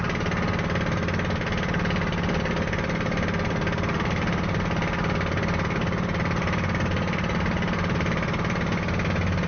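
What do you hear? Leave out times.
Outrigger fishing boat's engine running steadily while under way, with water and wind noise around it.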